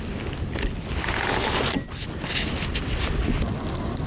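Handling of a baitcasting rod and reel: two sharp clicks about a second apart, with a short hiss between them, over faint steady wind and water noise.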